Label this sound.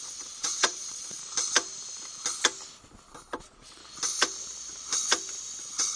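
burner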